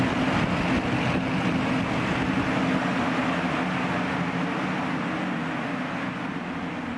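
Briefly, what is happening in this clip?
Duramax 6.6 L V8 turbo-diesel running at a steady speed on a chassis dyno, a constant engine hum over a steady rushing noise.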